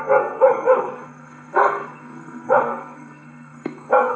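A dog barking repeatedly: a quick run of four barks, then single barks about a second apart.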